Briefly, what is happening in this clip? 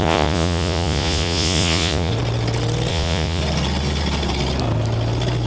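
Demolition derby car's engine running loud, heard from inside the stripped cab, its pitch rising and falling as the driver works the throttle.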